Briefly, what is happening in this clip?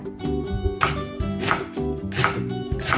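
Kitchen knife slicing a bundle of large green onion (daepa) into rings on a wooden cutting board.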